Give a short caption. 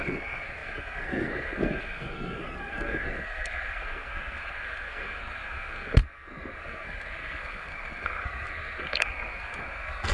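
Underwater sound heard through a submerged camera.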